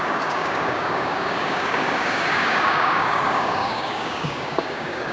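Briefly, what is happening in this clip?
Street traffic: a vehicle passes close by.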